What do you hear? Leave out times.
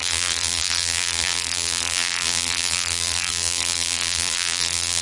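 Dinner cooking in the background, a steady sizzling hiss with irregular crackles and pops, over a low steady hum.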